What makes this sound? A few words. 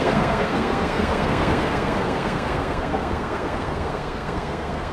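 sea waves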